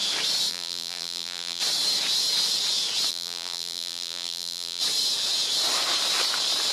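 Steady high-pitched insect chorus in forest, with faint scattered rustles and soft clicks.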